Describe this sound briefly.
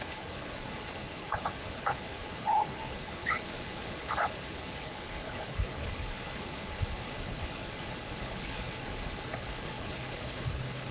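A steady, high-pitched chorus of insects such as crickets, droning without a break. A few short faint clicks and chirps come through it now and then.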